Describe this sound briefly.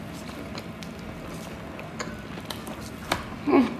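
Close-miked eating: wet mouth clicks and smacks from chewing and slurping a mouthful of sauced noodles.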